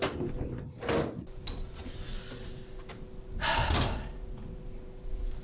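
A room door opening and shutting, with several sharp knocks, the loudest two about a second and a half and three and a half seconds in.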